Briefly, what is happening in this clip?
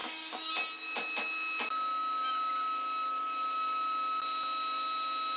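Woodworking machines working wood panels in turn: a conveyor-fed panel sander, a spindle moulder with a power feeder cutting a board, and a handheld belt sander. Each gives a steady motor whine under the rasp of wood being cut or sanded, with sharp clicks. The sound changes abruptly several times.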